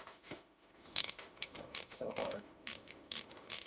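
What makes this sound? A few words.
ratchet wrench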